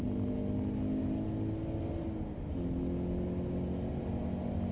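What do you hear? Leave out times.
Toyota 86's flat-four engine heard from inside the cabin under hard acceleration on a race track.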